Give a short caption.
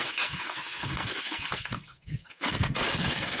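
Sandpaper rubbed fast back and forth by hand along a wooden slingshot handle: rapid rasping strokes.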